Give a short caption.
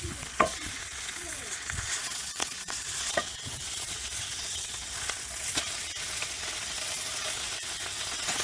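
Beef ribs and steak searing in a hot cast-iron skillet, a steady loud sizzle. A metal spatula clicks and scrapes against the pan a few times as the meat is pressed and turned.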